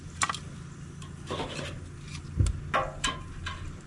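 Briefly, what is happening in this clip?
Split firewood pieces knocking and scraping against each other and the steel rim as they are laid onto a newly lit fire in a stainless steel fire pit: irregular sharp wooden knocks with rubbing between them.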